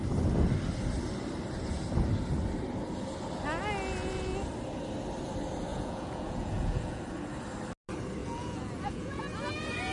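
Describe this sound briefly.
Steady outdoor rumble and hiss on a phone microphone, with a few louder low swells.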